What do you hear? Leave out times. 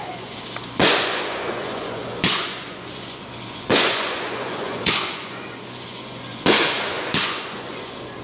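Aerial fireworks bursting overhead.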